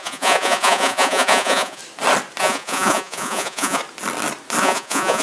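Pencil scratching across a stretched canvas in quick repeated shading strokes, about three or four a second.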